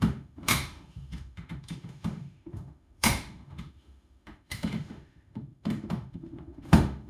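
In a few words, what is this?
torque screwdriver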